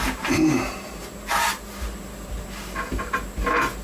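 Scattered handling sounds of hand work inside a plywood cabinet: a few brief knocks and rustles, a second or two apart.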